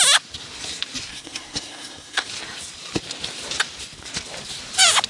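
Two short animal calls, each falling in pitch, one just after the start and one near the end, with a few faint sharp clicks between them.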